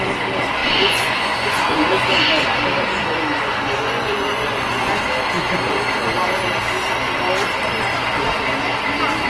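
Background chatter of several people talking at once in a room, over a steady rumble, with a short laugh about six seconds in.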